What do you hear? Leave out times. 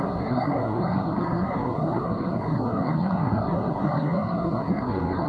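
Steady low rumbling noise, even in level throughout, with a faint high whine on top.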